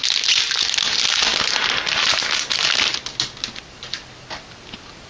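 Foil Yu-Gi-Oh! booster pack wrapper crinkling loudly as it is opened, for about three and a half seconds, followed by a few faint clicks as the cards are slid out.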